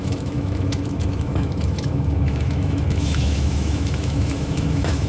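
Marinated pork chops sizzling and crackling in hot oil in a wok, with two sharp clicks, about one and a half seconds in and near the end, as chopsticks lay a second chop in the pan. A steady low hum runs underneath.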